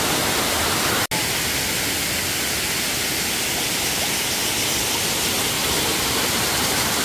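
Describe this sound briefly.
Waterfall: falling water rushing in a steady, even hiss.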